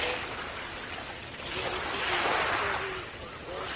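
Small waves washing onto a shingle beach, swelling and fading twice, over a low rumble of wind on the microphone.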